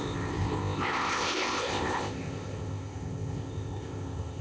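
Monster truck's supercharged V8 engine revving up and down as the truck drives past, with other truck engines running. About a second in, a loud hissing rush comes in and lasts about a second.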